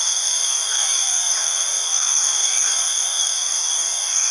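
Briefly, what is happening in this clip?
Steady high-pitched insect chorus of crickets, several unbroken shrill tones.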